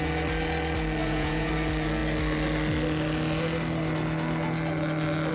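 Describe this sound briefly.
Nissan 240SX's stock dual-cam four-cylinder engine held at steady high revs during a burnout, the rear tire spinning against the pavement.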